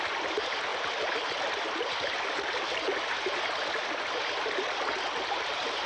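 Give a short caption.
Small waterfall: water pouring and splashing in a steady, unbroken rush that is bright and hissy, with little deep rumble.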